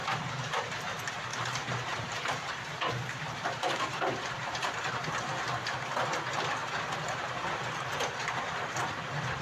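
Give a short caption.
Steady rain, with many separate drops and drips tapping sharply throughout, over a low rumble that swells and fades.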